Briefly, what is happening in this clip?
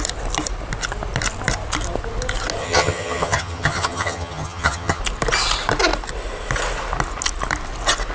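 Close-up eating sounds: chewing and wet mouth smacks, with a metal fork clicking and scraping against a plastic container as it picks up ramen noodles. The clicks come in a quick, irregular run throughout.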